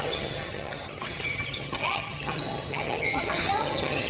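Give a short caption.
Doubles badminton play on a hardwood gym floor: repeated sharp racket strikes on the shuttlecock and short squeaks of sneakers on the floor, echoing in a large gym hall.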